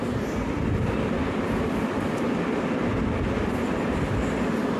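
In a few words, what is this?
background noise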